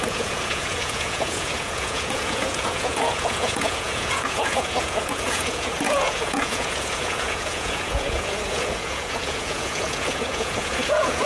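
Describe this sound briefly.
Chicken feet and shredded lemongrass sizzling in a hot wok, with a metal spatula clicking and scraping against the pan as they are stir-fried.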